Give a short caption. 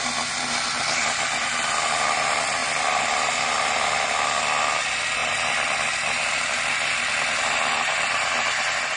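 Handheld electric circular saw cutting into a concrete curb block, running steadily under load, its pitch dipping and recovering several times as the blade bites into the concrete.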